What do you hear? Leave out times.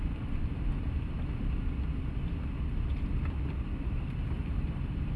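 Inside a moving car: steady low engine and road rumble, with artificial rain from the rigged car spattering on the windshield and roof.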